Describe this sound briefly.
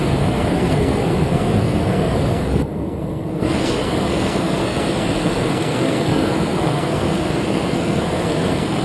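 Steady rumble of jet aircraft engines.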